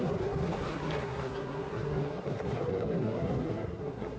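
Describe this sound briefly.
Canal tour boat's engine running steadily, with water rushing past the hull and wind on the microphone.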